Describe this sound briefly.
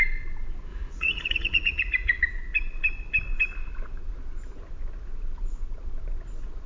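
Bald eagle calling.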